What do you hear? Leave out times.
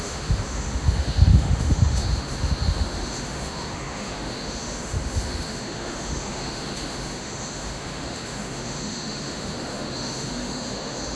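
Insects chirping steadily.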